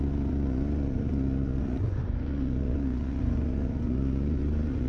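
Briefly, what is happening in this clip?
A vehicle engine running hard under load while attempting to climb a slope, its pitch repeatedly rising and falling as it revs.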